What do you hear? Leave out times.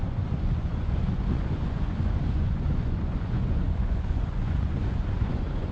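Wind buffeting the microphone of an action camera mounted on the roof of a moving car: a steady, low rumbling rush with no let-up.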